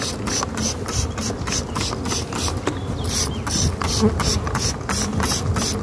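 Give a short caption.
Honeybees buzzing steadily in a swarm over an opened hive, with a few wooden knocks as comb frames are handled.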